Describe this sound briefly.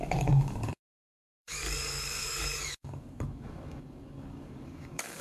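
A burst of handling noise with a knock.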